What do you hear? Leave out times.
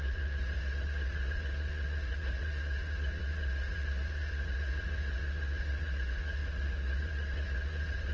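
Radical sports-racing car's engine idling steadily in neutral, heard from the cockpit, a deep even rumble with a steady high-pitched whine over it that does not change.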